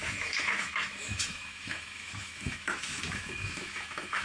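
Dog eating dry food from a plastic slow-feeder bowl: irregular crunching, kibble clicking and the bowl knocking and scraping on the mat.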